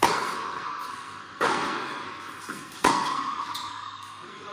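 Three sharp tennis-ball strikes off a Wilson Pro Staff 97 v13 racket, about a second and a half apart, each ringing on in the echo of a large indoor court hall.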